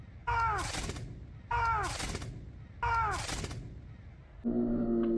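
Three black-powder musket shots, about a second and a half apart, each a sudden loud report that dies away over about a second. Near the end comes a low held tone lasting about a second.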